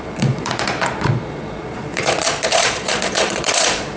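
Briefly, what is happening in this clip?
F-II 3x3 speedcube being turned very fast by hand.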